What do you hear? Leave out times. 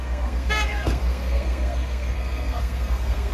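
Fire-scene street noise: heavy emergency vehicles running with a steady deep rumble and background voices.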